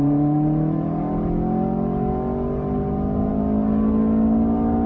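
Subaru STI's turbocharged EJ25 boxer engine pulling hard under acceleration, heard from inside the cabin, its note rising steadily in pitch as the revs climb. The sound breaks off abruptly at the very end.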